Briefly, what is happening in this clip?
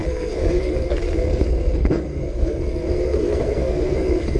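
Bullitt cargo bike rattling and clattering as it rides fast down a rough dirt trail, with many short knocks from the frame. Wind rumbles heavily on the bike-mounted camera's microphone.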